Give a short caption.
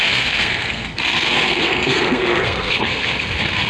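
Thin plastic bag rustling and crinkling as a hand moves around inside it handling a caught fish.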